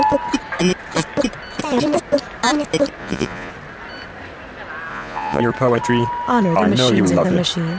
RadioFreeRobots canibal'aibot Mains d'Œuvres